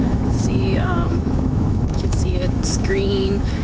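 Steady low road and engine rumble inside a moving vehicle's cabin, with a few brief vocal sounds from the driver.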